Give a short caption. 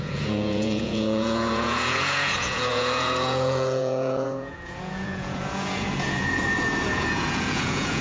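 Ford Fiesta rally car engine revving hard at full throttle, its pitch climbing repeatedly through the gears and dropping sharply on gear changes and lifts for corners, with a few brief dips as the car passes.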